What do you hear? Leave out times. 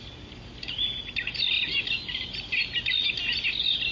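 A dense chorus of small birds chirping and twittering, almost without a break, with a couple of short lulls late on.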